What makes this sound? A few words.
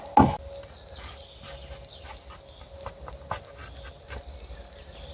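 hatchet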